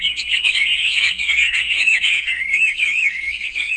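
A chorus of small birds chirping and twittering: many overlapping quick warbling calls, all thin and high with no low end, fairly faint and continuous.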